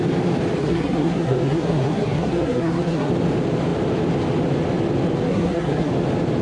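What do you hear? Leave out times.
Claas Jaguar forage harvester chopping corn silage with a JCB Fastrac tractor running alongside: a constant machine hum with several steady tones and no change in pace.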